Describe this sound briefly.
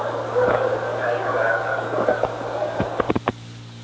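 Muffled, narrow-band radio voice chatter over a steady low hum, as on a 1960s mission communications loop, with no words clear.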